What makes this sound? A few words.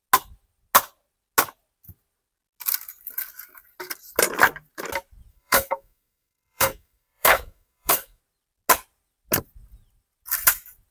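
knocking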